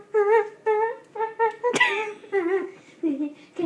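A high voice singing or humming a string of short wordless syllables, with a sharp click about two seconds in.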